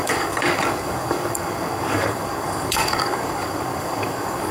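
A few light clicks and taps as a wire is fastened under the terminal screw of a plastic two-way switch with a screwdriver, the sharpest click about three seconds in.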